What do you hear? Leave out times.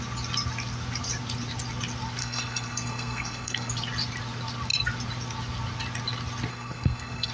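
Cat eating wet tuna food from a glass plate: faint, scattered wet smacks and ticks of chewing and licking.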